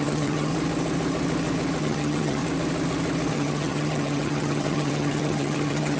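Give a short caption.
2003 Dodge Ram 2500's 5.7 Hemi V8 idling steadily while the steering is turned to press the front hub bearing out of the knuckle with the power steering.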